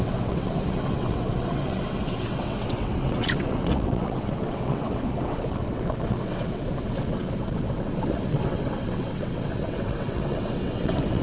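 Steady low rumble of wind on the microphone mixed with shallow sea water lapping over the rocks, with a single sharp click about three seconds in.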